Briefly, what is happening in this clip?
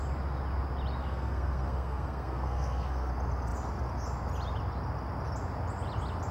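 Wetland ambience.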